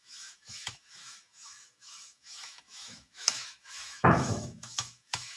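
Computer keyboard being typed on: a string of light key clicks, with one louder, deeper thump about four seconds in.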